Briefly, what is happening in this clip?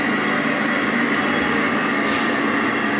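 A fan running: a steady whir, constant hum tones over rushing air noise, unchanging throughout.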